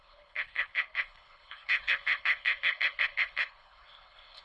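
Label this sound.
bird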